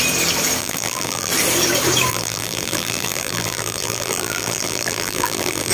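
A short falling sweep at the very start, then a steady, even background hiss with a few faint, brief high chirps.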